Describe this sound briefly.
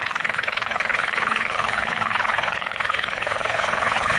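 Bell 412 helicopter running steadily: turbine whine and rotor noise with a fast, even blade beat.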